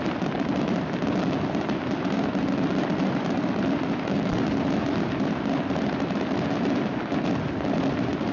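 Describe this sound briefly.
Aerial fireworks display firing a dense, continuous barrage: rapid overlapping bangs and crackle with no pause, at an even, loud level.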